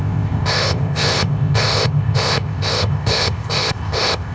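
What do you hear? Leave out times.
Live-steam engine of a model paddle steamer chuffing.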